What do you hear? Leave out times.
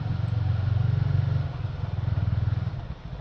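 CFMoto 250NK's single-cylinder engine running at low speed.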